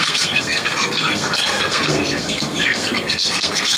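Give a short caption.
A flock of budgerigars chattering: a dense, unbroken run of short high chirps and squawks.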